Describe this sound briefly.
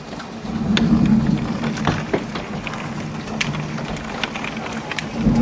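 Golf-ball-sized hail hammering the roof, windows and ground in a downpour: sharp, irregular cracks of ice striking over a steady hiss of heavy rain.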